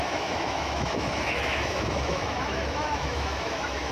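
Moving passenger train heard from inside the carriage: a steady low rumble and wind rush through the open window, with a few faint knocks and some faint voices.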